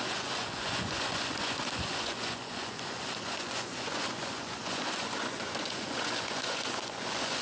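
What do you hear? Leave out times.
Perlite being poured from a bag into a plastic bucket: a steady hiss of light granules falling.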